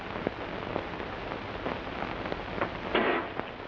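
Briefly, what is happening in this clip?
Steady hiss and crackle with scattered clicks and pops, the surface noise of an early optical film soundtrack.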